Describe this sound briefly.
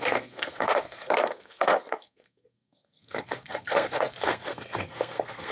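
Dog eating chicken noodles from a plastic bowl: close, wet chewing and smacking with quick irregular mouth clicks.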